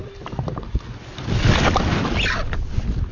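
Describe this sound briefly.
A person in rain gear climbs into a plastic sit-on-top kayak and sits down, making scattered knocks and rustles on the hull.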